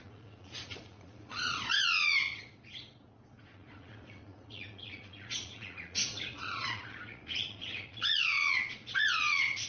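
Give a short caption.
Alexandrine parakeet squawking: a string of loud, harsh calls, each sweeping downward in pitch, about a dozen in all, some coming in quick pairs.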